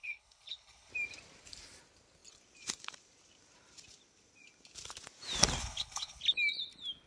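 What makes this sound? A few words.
finch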